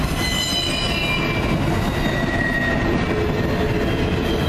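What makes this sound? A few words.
freight train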